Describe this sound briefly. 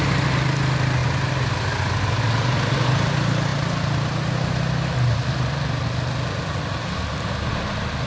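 Heavy diesel truck engine running with a steady low drone under load on a steep uphill grade.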